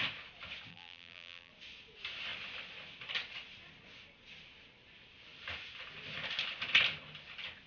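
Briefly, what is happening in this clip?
Donkeys pulling and chewing hay at a hay feeder: an uneven rustling and crunching with scattered sharp crackles, and short stretches of low rapid munching.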